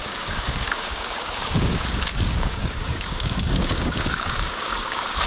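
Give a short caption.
Water rushing and swirling through a freshly opened breach in a beaver dam as a potato rake drags sticks and mud out of it. Scattered snaps and knocks come from sticks and the rake, over a low wind rumble on the microphone.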